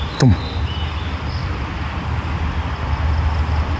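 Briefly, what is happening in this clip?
Pond-side outdoor background: a steady low rumble with a few faint bird chirps.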